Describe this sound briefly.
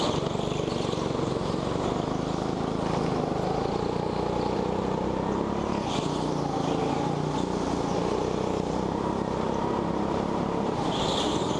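Petrol go-kart engine heard from on board, its pitch rising and falling again and again as it revs up and drops off through the laps. A few short higher-pitched bursts cut in over it.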